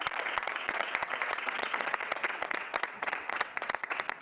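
Applause from an audience and the people on stage: dense, sustained hand clapping that dies away near the end.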